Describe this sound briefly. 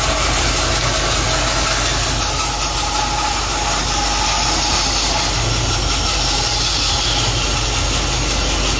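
Bandsaw running and resawing a small block of Sabah ebony (Diospyros durionoides), the blade cutting steadily through the dense wood; a steady machine hum with a few held whining tones.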